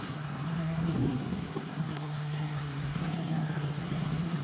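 Toyota FJ Cruiser's 4.0 V6 engine running steadily at low revs, with a slight rise in level about half a second in.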